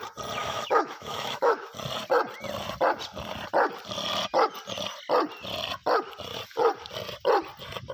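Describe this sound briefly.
Large Bully Kutta-type mastiff barking aggressively over and over, almost without pause.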